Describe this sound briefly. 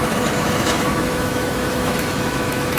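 Automatic horizontal hydraulic waste paper baler running: a steady hum from its motor and hydraulic pump with a faint even throb.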